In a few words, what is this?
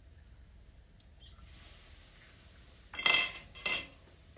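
wok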